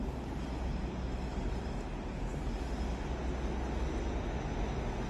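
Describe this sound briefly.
New York City subway train running through the station, a steady low rumble that grows slightly louder.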